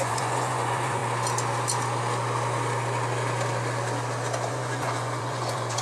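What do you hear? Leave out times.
Newly installed NuTone bathroom exhaust fan motor running with a steady low hum and a rush of air.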